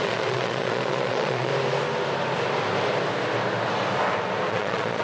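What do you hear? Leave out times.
A pack of GM Crate Late Model dirt-track race cars running together at speed, their GM crate V8 engines blending into one loud, steady, unbroken drone.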